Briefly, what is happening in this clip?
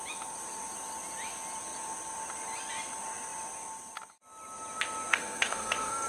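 A diesel-hauled passenger train's carriages passing close, their wheels squealing on the rails in rising and falling tones.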